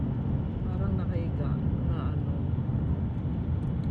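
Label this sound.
car interior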